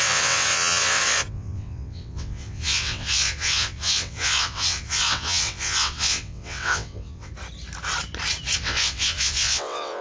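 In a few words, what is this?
sanding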